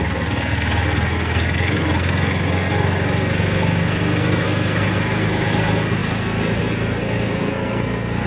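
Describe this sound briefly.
Small single-cylinder auto-rickshaw engine running as the vehicle drives along, with road and wind noise.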